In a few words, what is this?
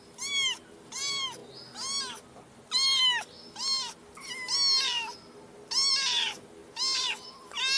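kitten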